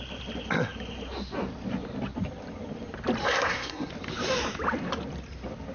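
Hot tub water sloshing over a steady low hum, with a sharp click about half a second in and a few swishes of moving water in the middle.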